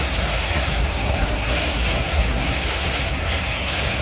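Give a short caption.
Diesel locomotives of a freight train hauling hopper wagons across a viaduct.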